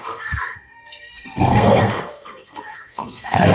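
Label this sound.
dog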